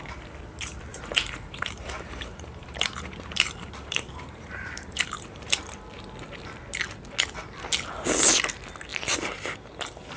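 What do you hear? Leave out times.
Close-miked chewing and wet mouth sounds of someone eating boiled eggs dipped in spicy egg curry by hand. Many brief clicks.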